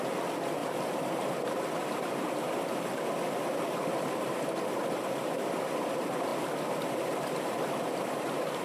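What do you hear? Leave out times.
Water pouring over a small stepped weir into a churning pool: a steady, even rushing and splashing.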